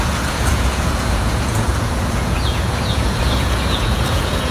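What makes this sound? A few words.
footsteps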